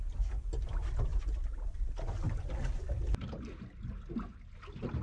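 Wind rumbling on the microphone aboard a small drifting boat, with a noisy wash of water and air around it; the rumble drops suddenly about three seconds in, leaving a quieter, lighter wash.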